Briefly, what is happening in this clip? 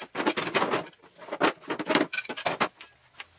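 Irregular clinks, knocks and rustling as a small mower wheel is handled and fitted back on by hand.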